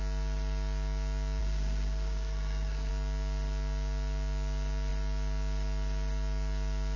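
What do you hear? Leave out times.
Steady electrical mains hum with a buzzy edge and faint hiss, unchanging throughout.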